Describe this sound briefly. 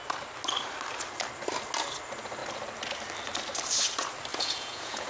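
Scattered light knocks and footsteps on a hard tennis court, irregular and fairly quiet.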